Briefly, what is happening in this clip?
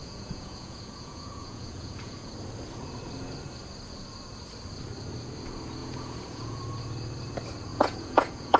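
Steady, high-pitched insect drone filling the background.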